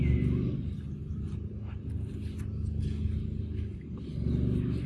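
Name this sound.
rumble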